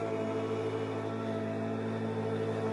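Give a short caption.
Lawn mower engine running steadily at high throttle.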